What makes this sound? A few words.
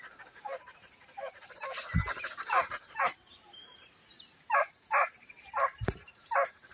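animal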